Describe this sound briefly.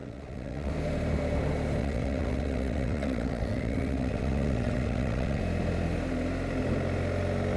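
Motorcycle engine heard on board while riding, over a steady rush of wind.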